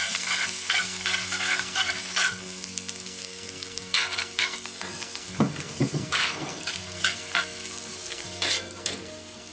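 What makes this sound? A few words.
frying food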